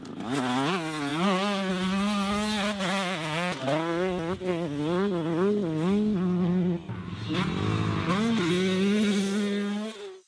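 Motocross bike engine revving hard, its pitch swinging up and down quickly with the throttle. It cuts off abruptly about a second before the end.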